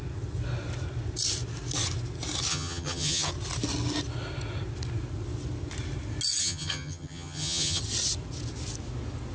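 Gloved hand scooping and scraping loose dirt and gravel out of a hole around a buried sewer pipe, in irregular short scraping strokes over a steady low hum.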